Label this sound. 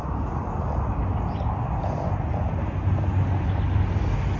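rumble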